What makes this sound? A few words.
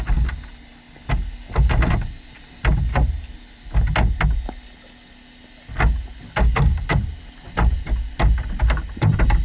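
underwater knocking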